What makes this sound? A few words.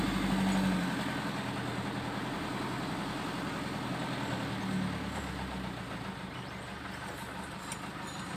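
truck engine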